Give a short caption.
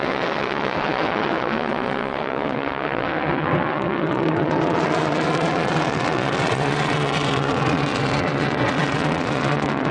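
F-35A Lightning II's single Pratt & Whitney F135 turbofan as the jet flies its display pass.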